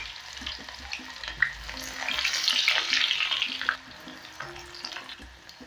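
Sliced red onion rings deep-frying in very hot oil: a steady crackling sizzle that swells about two seconds in, then settles to a softer sizzle.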